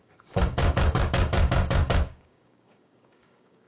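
Rapid, heavy knocking on a door: about a dozen quick knocks in a run lasting a little under two seconds, starting about half a second in. Someone is at the door.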